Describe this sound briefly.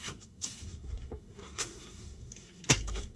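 Polypropylene packing strap on a cardboard box being cut and pulled away.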